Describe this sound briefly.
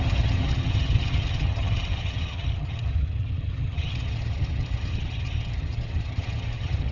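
Wind rushing over the camera's microphone while riding an air-cooled 250 cc motorcycle at speed, with the engine running underneath.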